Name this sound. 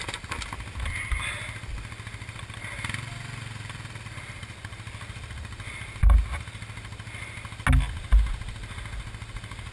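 motorcycle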